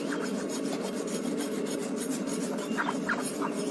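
Farrier's hoof rasp filing a horse's hoof, a fast run of scraping strokes.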